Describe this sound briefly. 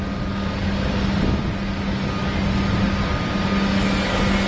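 ÖBB Class 1116 Taurus (Siemens ES64U2) electric locomotive moving off under power.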